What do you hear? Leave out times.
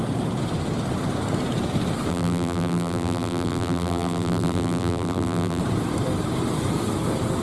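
A steady low rumble of strong wind and rough surf, mixed with the engines of fishing boats running out through the waves.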